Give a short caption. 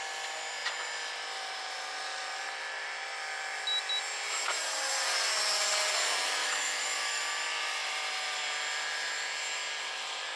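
450-size electric RC helicopter in flight.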